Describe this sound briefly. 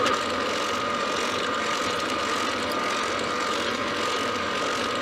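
Milling machine running a Superfly fly cutter, its spindle drive and power feed giving a steady whine, as it takes the first facing cut across a metal jaw blank.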